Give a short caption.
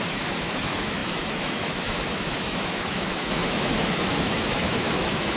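Waterfall: a steady rush of falling water.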